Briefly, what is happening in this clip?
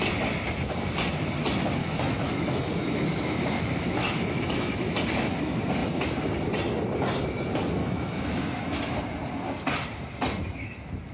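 Passenger coaches rolling past at speed, the wheels clattering over rail joints and points.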